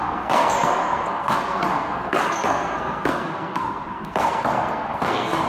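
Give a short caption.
Paddleball rally.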